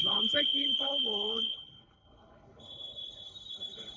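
Referee's whistle on a basketball court: one long loud blast of about a second and a half, with a shouting voice over it, then after a short gap a second, quieter blast at a slightly higher pitch that is still sounding at the end.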